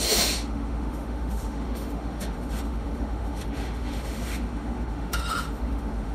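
Kitchen utensils scraping and clicking in a crock pot while fat is picked out of a cooked beef roast, with a brief rustling scrape about half a second in.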